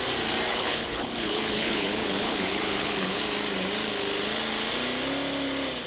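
Ford Super Duty pickup's Power Stroke turbo-diesel V8 at full power pulling a weight-transfer sled, its note wavering up and down, with a high whistle above it. Near the end the revs climb briefly, then fall away as the truck comes off the throttle.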